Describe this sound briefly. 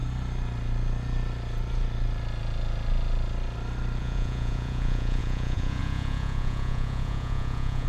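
ATV engine running steadily while riding along a dirt trail.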